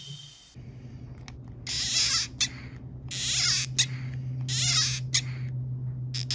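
MityVac hand vacuum pump squeezed in about four strokes, each a short hissing squeak with clicks from the handle, drawing about 5 inches of mercury of vacuum on a Bosch D-Jetronic manifold pressure sensor. A low steady hum sets in about half a second in and runs under the strokes.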